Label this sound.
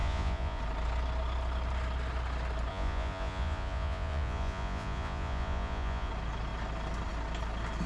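excavator engine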